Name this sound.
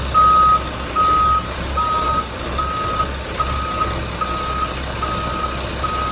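reversing alarm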